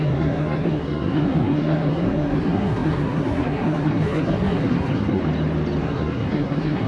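An engine running steadily at one even pitch.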